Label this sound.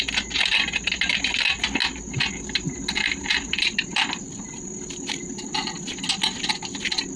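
bolt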